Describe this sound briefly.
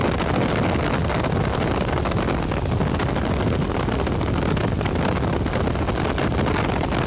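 Helicopter engine and rotors running steadily in flight, heard from inside the cabin as a loud, even drone with wind noise on the microphone.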